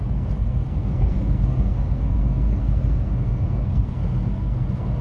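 Semi truck cruising at highway speed, heard from inside the cab: a steady low drone of the diesel engine and drivetrain, with tyre and road noise on wet pavement.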